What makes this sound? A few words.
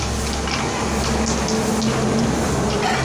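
rooster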